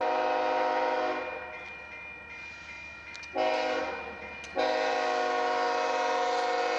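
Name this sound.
train horn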